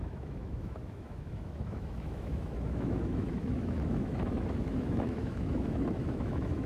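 Wind buffeting the microphone of a camera on a moving vehicle, over a low rumble of the vehicle and road; it gets louder about two and a half seconds in.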